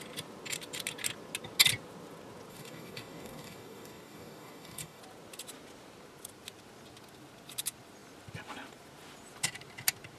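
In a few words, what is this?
radio parts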